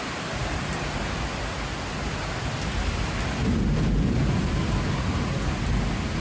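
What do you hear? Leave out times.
Heavy rain pouring steadily.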